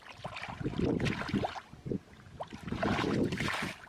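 Muddy water splashing and sloshing as hands work through shallow mud, in two bursts, about half a second in and again about two and a half seconds in.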